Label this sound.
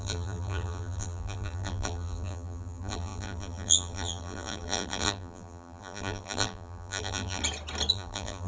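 hand tools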